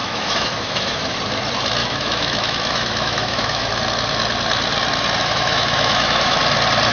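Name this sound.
tractor engine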